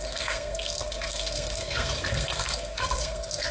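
A silicone spatula stirring raw chicken pieces through thick curry masala in a stainless steel pot: wet squelching and many short soft scrapes and ticks, over a faint steady hum.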